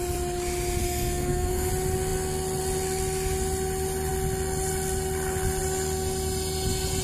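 Electric RC helicopter (SAB Goblin Kraken 580, XNova Lightning 1120kV motor) spooled up and idling on the ground before lift-off. It gives a steady motor and rotor whine that rises slightly in pitch about one and a half seconds in, with wind buffeting the microphone.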